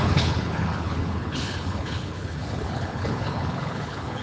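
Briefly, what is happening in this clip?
Busy city street ambience: a steady mix of traffic noise from passing vehicles.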